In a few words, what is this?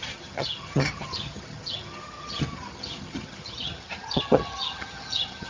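birds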